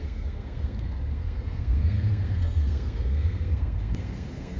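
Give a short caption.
Outdoor harbourside background.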